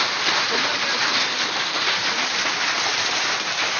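Heavy rain and hail pelting down in a storm, a dense, steady hiss of falling rain and hailstones.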